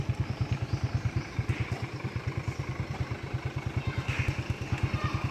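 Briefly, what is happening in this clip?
Motorcycle engine idling, a steady, rapid low putter.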